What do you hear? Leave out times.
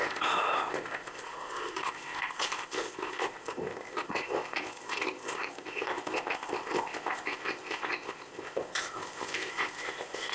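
A person chewing and biting into a McDonald's burger close to the microphone, a steady run of small clicks and crunches.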